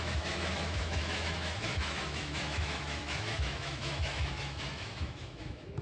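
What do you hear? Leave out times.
Darjeeling Himalayan Railway toy train passing close by.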